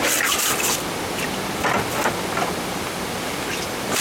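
Mostly near silence as dishes are washed in a metal basin: faint scrubbing in the first second, two light clicks about two seconds in, and a short scrape near the end as a small metal bowl is picked up.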